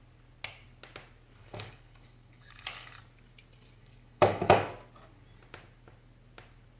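Handling noise from prying at a cracked iPad 4's glass with a metal pry tool on a wooden desk: a few light clicks and taps, a brief scrape, and a louder short clatter of knocks about four seconds in.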